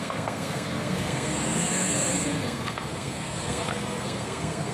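A motor vehicle passing, its engine and tyre noise swelling to a peak about two seconds in and then fading, with a few faint light clicks.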